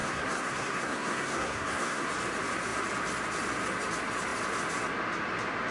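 Metal engine lathe running, a high-speed steel tool turning an eccentric (offset) diameter on a part held off-centre in a four-jaw chuck: a steady hissing machining noise.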